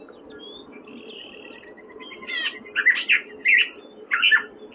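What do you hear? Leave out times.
Gray catbird singing.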